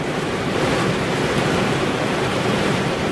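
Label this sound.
rain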